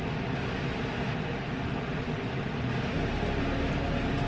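Hand-held hair dryer blowing steadily, drying a layer of lace wig glue.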